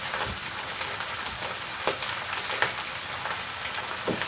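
Fennel sizzling steadily on a hot griddle, with a few soft knife knocks on a cutting board near the end as a lemon is cut.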